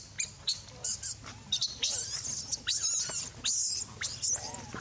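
Baby monkey squealing: short, very high squeaks in quick succession, then from about two seconds in a longer run of wavering, warbling screams that die away near the end.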